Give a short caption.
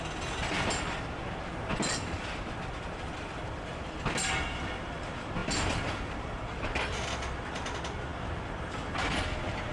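Passenger train's wheels clacking over rail joints as it pulls slowly out of the station, heard from a coach window.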